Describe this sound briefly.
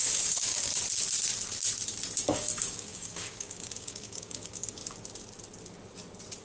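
Sauce mixture poured from a skillet over country-style ribs in a pot.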